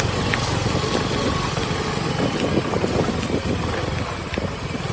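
Wind buffeting the phone's microphone: an uneven, gusting low rumble.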